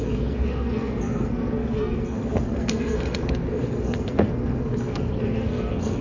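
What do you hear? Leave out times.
Forest ambience: birds chirping in short repeated calls over a steady low hum.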